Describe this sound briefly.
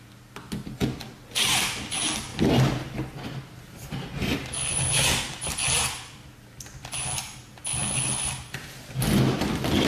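Red cordless electric screwdriver running in several short bursts, about five, driving screws back into a gel blaster's body, with some handling clatter between runs.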